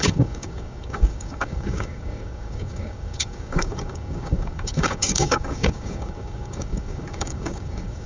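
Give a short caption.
Irregular sharp clicks and snips of hand tools working on wiring: wire cutters trimming wires and a crimping tool closing on Molex crimp pins, with a couple of short stretches of wire and tool rustling.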